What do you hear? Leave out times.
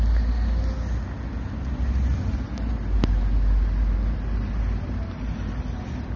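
Outdoor rain ambience through a phone microphone: a steady hiss of light rain with a low wind rumble on the microphone that swells and fades.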